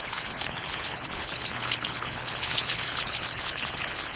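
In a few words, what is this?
rain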